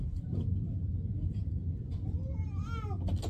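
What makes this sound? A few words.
rumble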